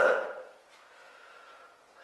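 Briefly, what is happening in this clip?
A man breathing hard with effort while lifting dumbbells.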